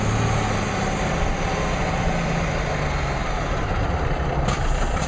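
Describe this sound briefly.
AM General M920 8x6 military tractor truck's diesel engine running as the truck drives, its pitch climbing and dropping back several times as it accelerates.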